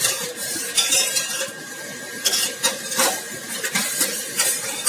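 Steel ladle scraping and clinking against a stainless steel saucepan as a thick, cooking thandai mixture is stirred: irregular clinks every half second to a second.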